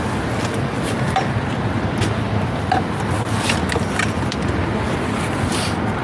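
A few short, sharp knocks and clicks as gear is shifted and set down by hand, the two loudest about one and a half and three seconds in, over a steady low background rumble.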